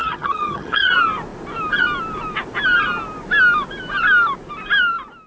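Gulls calling: a quick run of short, falling, squawking calls, about two a second, over a steady low rush. The calls stop abruptly near the end.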